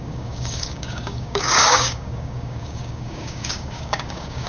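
A metal bench scraper slides across parchment paper: a faint scrape just under a second in, then a louder rasping scrape of about half a second about two seconds in, as cut cookie dough is lifted.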